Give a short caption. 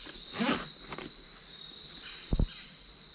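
A steady, high insect chorus of crickets chirring.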